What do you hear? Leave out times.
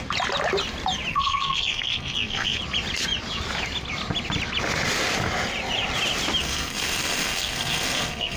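A group of ducklings peeping continuously, many short high chirps overlapping in quick succession.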